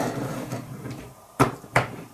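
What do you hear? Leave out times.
K'nex plastic rods and connectors being handled and snapped together.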